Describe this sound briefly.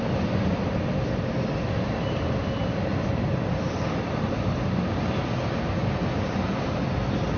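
Metra commuter train running along the mainline, heard from inside the cab car: a steady rumble of wheels on rail with a faint steady hum.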